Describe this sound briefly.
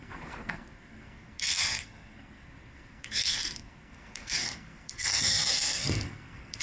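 Remote-control toy cockroach's small geared motor whirring as its legs crawl.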